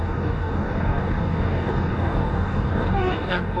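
Car cabin noise while driving: a steady low drone of engine and tyres on the road. A voice speaks briefly near the end.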